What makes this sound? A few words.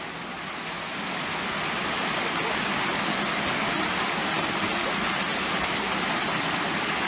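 running water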